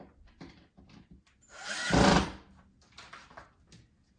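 Power drill driving a hinge screw into a wooden cabinet door in one short run about two seconds in. Small clicks and knocks of handling come before and after it.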